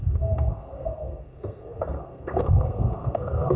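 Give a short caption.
Light handling noises of small objects: soft clicks and knocks over a low rumble.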